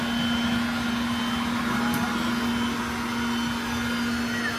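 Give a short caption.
A steady machine-like hum holding one low pitch, over a faint background of indistinct voices and general market noise.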